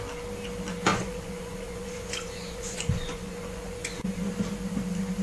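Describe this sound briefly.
Eating by hand: fingers mixing rice and dal on a steel plate, and chewing, heard as scattered small clicks and ticks.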